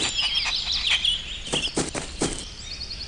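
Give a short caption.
Birds chirping, with short runs of fast trills, over a faint garden ambience with a few scattered light taps.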